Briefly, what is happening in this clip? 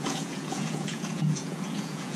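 Eating sounds at a table: scattered small clicks and smacks of people eating with their fingers.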